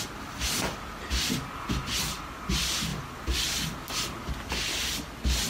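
Hands sweeping over a spray-basted quilt top, smoothing the cotton fabric flat over the batting: a faint series of soft swishes, about one every two-thirds of a second, with light thumps of hands pressing down.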